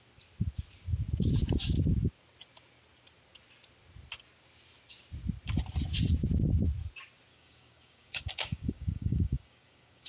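Typing on a computer keyboard in three quick runs of rapid keystrokes, each run a close string of dull thumps, with a few separate clicks in between.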